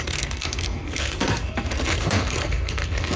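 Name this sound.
plastic bag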